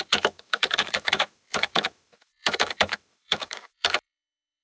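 A run of quick, irregular clicks, like typing on a keyboard, over dead silence, stopping about four seconds in.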